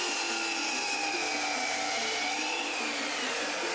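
Sliding compound mitre saw running and cutting through a wooden board, a steady motor whine that wavers slightly in pitch as the blade works through the wood.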